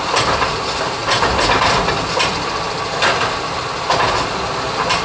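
Labrie Expert 2000 Helping Hand automated arm on a recycling truck dumping a plastic recycling cart into the hopper and bringing it back down: a series of sharp, irregular clanks and knocks, roughly one or two a second, over the steady running of the idling truck and its hydraulics.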